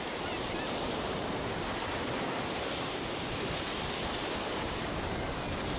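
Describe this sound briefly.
Ocean surf breaking on the shore: a continuous rush of water that swells and eases with each wave, with wind rumbling on the microphone.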